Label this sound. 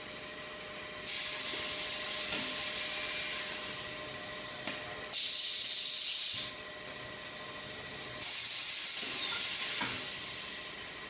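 pneumatic machine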